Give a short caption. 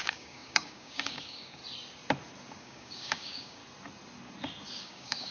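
Handling noise close to the microphone: scattered sharp clicks and short rustling bursts as a set of car keys on a paper tag is handled.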